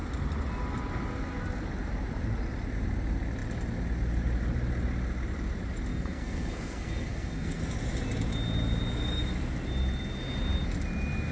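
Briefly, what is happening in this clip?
Road traffic on a city street.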